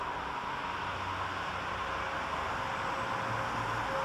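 Steady hum and hiss of subway station noise, with a faint steady tone coming in about halfway through.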